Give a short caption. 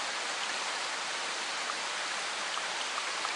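Steady rain falling, an even hiss with scattered tiny drop ticks.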